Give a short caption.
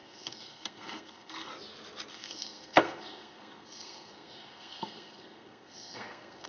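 Glass beaker, fire brick and small crucible dish handled on a wooden table: a few sharp knocks and clinks as things are set down.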